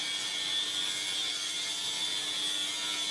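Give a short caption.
Homemade flywheel generator rig running: an electric motor belt-driving a heavy flywheel and pulleys.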